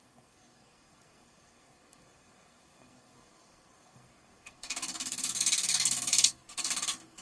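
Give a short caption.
Rapid light hammer taps against a dolly on the steel sheet metal around a Triumph TR250's headlight opening, working a sucked-in curve back out flat.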